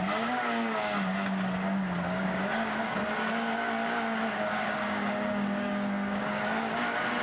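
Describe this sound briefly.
Peugeot 106 race car's engine heard from inside the cabin, running hard at high revs, its pitch dropping and climbing again several times as the car lifts and accelerates through the course.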